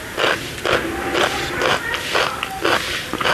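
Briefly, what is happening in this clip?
Close-miked eating: a person chewing mouthfuls of rice and kofta curry eaten by hand.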